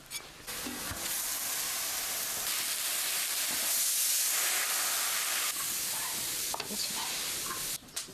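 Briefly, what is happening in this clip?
Kitchen work with water and utensils: splashing water.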